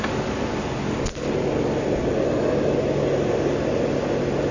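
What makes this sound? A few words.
welding arc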